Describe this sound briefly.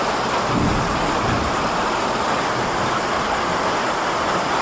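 Powerful rain on a tin roof, a loud, steady, unbroken rush of water.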